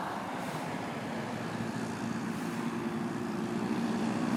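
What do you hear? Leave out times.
Piper J3 Cub's engine and propeller at takeoff power, a steady drone that grows louder as the plane comes closer.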